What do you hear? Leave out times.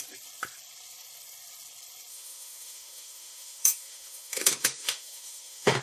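Food sizzling in a stainless steel pot, with the clinks and knocks of a metal spoon against the pot as it is stirred.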